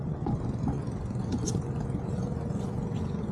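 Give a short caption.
Small motorbike engine running steadily at low revs.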